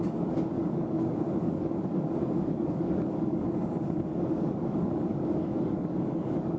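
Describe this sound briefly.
Steady cabin noise inside a Boeing 737-800 in flight: the drone of its jet engines and the rush of air past the fuselage, with a steady low hum running under it and a few faint ticks.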